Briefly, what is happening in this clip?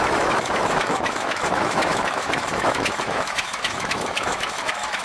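Vintage stationary engines running, their spoked flywheels turning.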